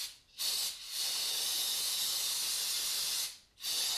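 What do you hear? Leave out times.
Aerosol cleaner sprayed from a can in four bursts.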